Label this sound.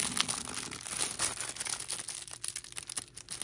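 plastic packaging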